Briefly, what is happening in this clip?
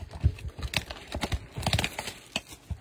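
A cardboard blaster box of trading cards being handled and opened: irregular taps, knocks and rustles of cardboard as the box is tipped and its flaps pulled apart.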